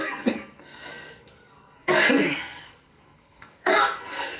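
A woman coughs twice, about two seconds apart: two short, sudden coughs.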